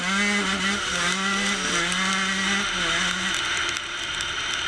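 Dirt bike engine under hard throttle, its note held high with two brief dips, then dropping away about three and a half seconds in as the throttle is eased off, with wind rushing past the helmet microphone.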